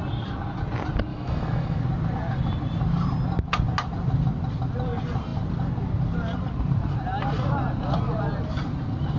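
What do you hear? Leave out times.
Metal spatula chopping chicken on a flat iron griddle.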